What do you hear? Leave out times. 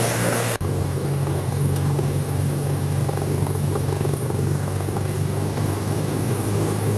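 Cessna 172's piston engine and propeller running at taxi power, a steady drone heard from inside the cockpit.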